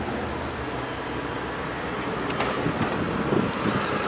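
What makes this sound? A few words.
traffic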